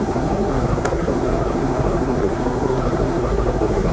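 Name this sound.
engine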